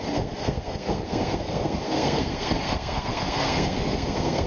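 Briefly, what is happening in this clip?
Heavy wind buffeting on the microphone of an action camera riding at road speed, a loud steady rumble with engine and road noise underneath.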